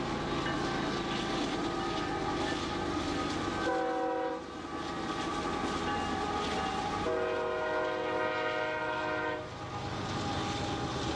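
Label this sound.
freight train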